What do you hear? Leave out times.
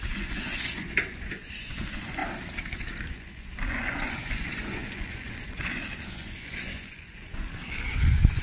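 Mountain bikes riding over dirt jumps: knobby tyres rolling and skidding on packed dirt, with scattered knocks and clicks from landings and bike parts.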